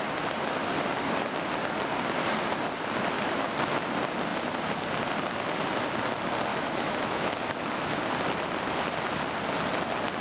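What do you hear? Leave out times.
Heavy rain pouring down onto floodwater, a steady dense hiss.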